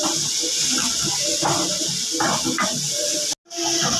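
Food sizzling as it fries in a pan on a gas stove, a steady hiss, with a spatula scraping and stirring it. The sound cuts out for a split second near the end.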